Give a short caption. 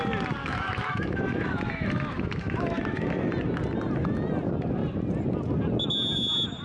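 Several men's voices shouting and calling out across a football pitch.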